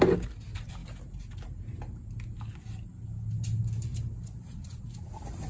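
A sharp clatter from a metal tool chest drawer right at the start, then a scatter of light clicks and taps over the next few seconds. About five seconds in it gives way to faint, even ambience.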